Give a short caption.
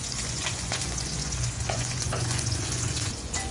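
Small whole fish shallow-frying in hot oil in a pan.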